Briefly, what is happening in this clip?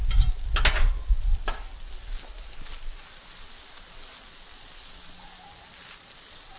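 Steak, peppers and onions sizzling on a Blackstone flat-top steel griddle, with a metal spatula clacking and scraping against the plate a handful of times.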